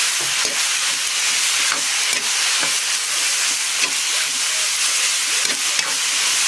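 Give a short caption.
Banana flower and red lentils sizzling in hot coconut oil in a black iron wok, stirred with a metal spatula that scrapes and clicks sharply against the pan at irregular moments over a steady frying hiss.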